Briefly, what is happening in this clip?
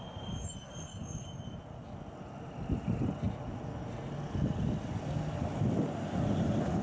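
Hi-rail truck running on the rails.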